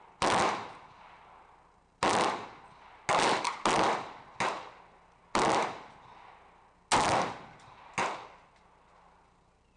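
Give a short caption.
Semi-automatic fire from a Smith & Wesson M&P 15 Sport AR-15 rifle in 5.56/.223.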